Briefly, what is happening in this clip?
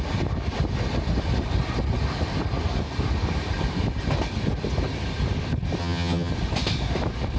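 Humsafar Express LHB passenger coaches running along the track: a steady, loud rumble of wheels on rail with frequent irregular clicks and knocks from the rails and joints, heard from on board the moving train.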